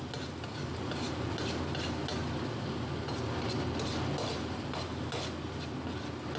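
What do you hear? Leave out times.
A metal spatula stirring and clinking against a metal wok while diced meat and frozen mixed vegetables fry over a steady sizzle.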